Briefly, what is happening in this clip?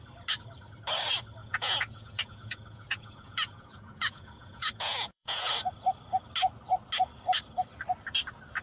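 Small bitterns (cò lép and cò lửa) calling, the lure sound used for night netting.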